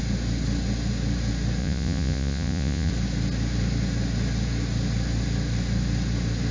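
Steady low hum of a room air conditioner running, even and unchanging throughout.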